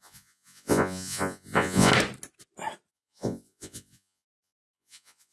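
Rustling and scraping of a paper towel as small dishwasher pump parts are handled on it, loudest about two seconds in, followed by a few faint clicks.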